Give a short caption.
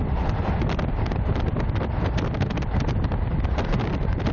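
Diesel passenger train running along the line, heard from inside the carriage: a steady low rumble with frequent irregular clicks and rattles from the wheels on the track.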